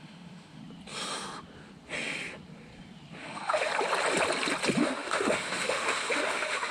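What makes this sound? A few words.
splashing water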